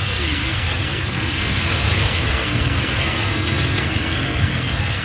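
Low, steady rumble of a distant 88 class diesel locomotive approaching along the line, with a faint engine tone coming in during the second half.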